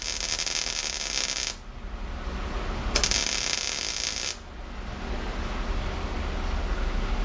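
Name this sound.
welder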